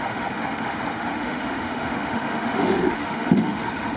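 Mercedes-Benz Unimog's diesel engine idling steadily, with a single short knock about three and a half seconds in.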